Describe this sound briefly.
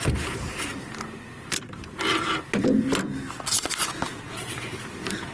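Hand work on a radiator's upper rubber hose: scattered clicks, knocks and scrapes as the spring hose clamp is squeezed open with hose-clamp pliers and the hose is worked off the radiator neck.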